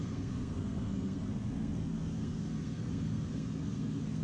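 Ferrari 458 Speciale's 4.5-litre V8 running steadily at low revs, heard from inside the cabin.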